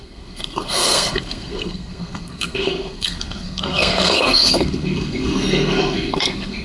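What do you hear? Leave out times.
Close-miked chewing of bakso meatballs, wet and irregular, with a few sharp clicks of the wooden spoon and fork against the ceramic bowl.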